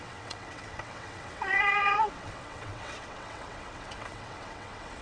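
A cat meowing once, about one and a half seconds in: a single drawn-out meow held at a nearly even pitch.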